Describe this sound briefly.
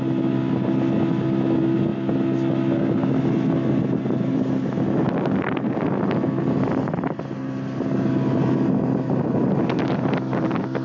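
Motorboat engine running steadily underway, a constant hum.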